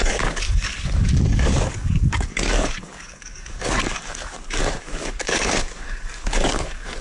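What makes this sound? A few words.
footsteps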